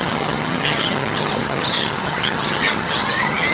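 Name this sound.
bird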